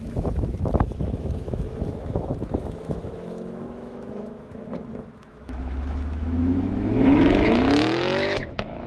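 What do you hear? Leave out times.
2017 Chevrolet Camaro SS's 6.2-litre LT1 V8 through its stock active exhaust, the valves held open by a pulled fuse.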